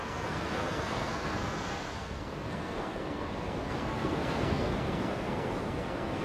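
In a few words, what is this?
surf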